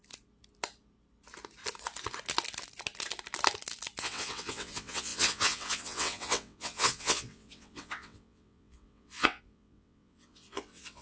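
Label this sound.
foil wrapper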